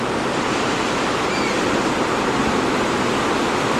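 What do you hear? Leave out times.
Ocean waves washing over a rocky, pebbly shore: a steady rushing surf hiss.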